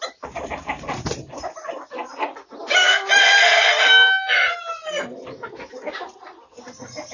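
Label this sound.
chickens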